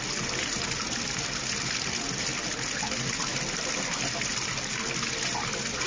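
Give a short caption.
Water flowing in a steady, unbroken hiss.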